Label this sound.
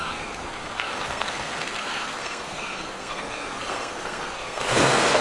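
waves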